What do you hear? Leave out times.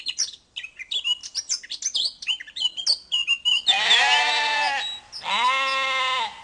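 Animal calls.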